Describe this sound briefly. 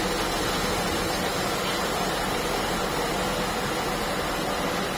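Bubble-remover autoclave for OCA screen lamination venting its pressurised chamber after being stopped: a steady hiss of escaping air.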